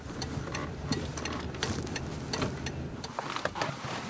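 Car engine and road noise heard from inside the cabin while driving: a steady low hum with a few faint clicks. The hum drops away about three seconds in.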